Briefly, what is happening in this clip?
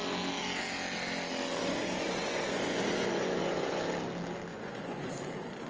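A field of Bomber-class stock car engines at full throttle just after a green-flag start, many engine notes overlapping as the pack races.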